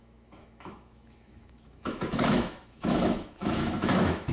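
Power drill run in several short bursts in the second half, working at the screws that hold the countertop, which keep stripping.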